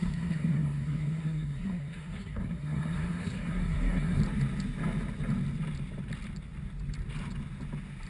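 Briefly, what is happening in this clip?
Off-road vehicle's engine running as it drives slowly along a muddy track, its note rising and falling with the throttle.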